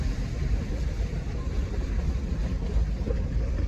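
Vehicle driving over a rough, rocky unpaved track, heard from inside the cabin: a steady low rumble of engine and tyres on stones.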